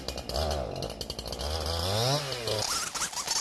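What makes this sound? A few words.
chainsaw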